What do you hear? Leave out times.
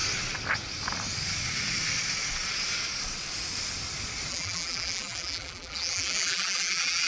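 Small quadcopter drone flying overhead: its motors and propellers whine high, the pitch wavering up and down with the throttle.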